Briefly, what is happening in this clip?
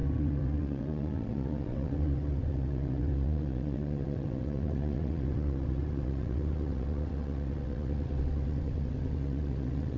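Mercedes-Benz Citaro G articulated bus with its OM906hLA six-cylinder diesel and ZF Ecomat automatic gearbox, heard from inside the passenger cabin while under way.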